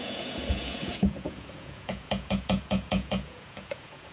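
Bathroom tap running, shut off about a second in, followed by a quick series of about seven sharp knocks, roughly five a second.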